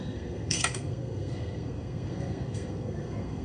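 Short clicks and crackles of a clear plastic orchid pot being handled as a wire stake is worked down into the moss, the sharpest about a second in and a few fainter ones near three seconds, over a steady low hum.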